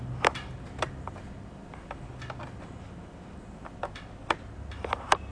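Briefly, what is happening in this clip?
Irregular sharp clicks and taps of a computer mouse and keyboard.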